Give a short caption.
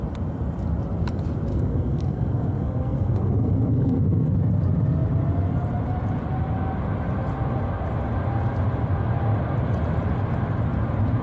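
Boeing 777-300ER's GE90 turbofans spooling up for the takeoff roll.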